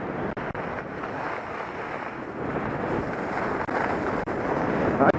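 Wind rushing over a helmet-mounted camera's microphone while skiing downhill, mixed with skis sliding on groomed snow: a steady rush that grows slightly louder toward the end.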